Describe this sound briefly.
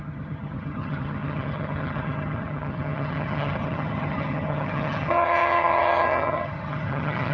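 BNSF 4659's diesel locomotives approaching at the head of a double-stack intermodal train, their rumble growing steadily louder.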